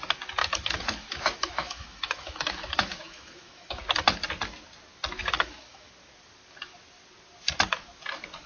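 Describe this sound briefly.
Computer keyboard typing: runs of quick key clicks in bursts.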